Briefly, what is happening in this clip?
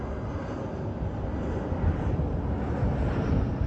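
Jet airliner on final approach to land.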